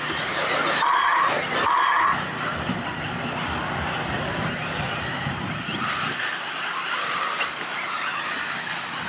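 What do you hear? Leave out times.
1/8-scale electric RC buggies racing on a dirt track. Their brushless motors give several brief high-pitched whines as they accelerate, over a steady rush of tyres and noise.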